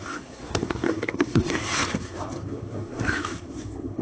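Handling noise of a phone camera being set down on the ground: a run of small clicks and rustles, with one loud knock about one and a half seconds in.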